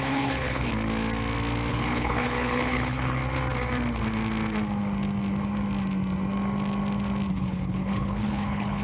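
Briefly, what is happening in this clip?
Onboard sound of a Xenon kit race car's engine under racing load.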